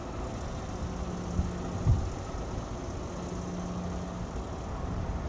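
Diesel freight locomotive's engine running as it approaches at the head of a double-stack container train, heard from a distance: a low steady rumble with a faint hum, and a brief thump about two seconds in.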